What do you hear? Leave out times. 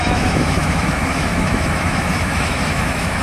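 Combine harvester running as it cuts wheat: a steady engine-and-machinery drone, with a few brief louder bumps.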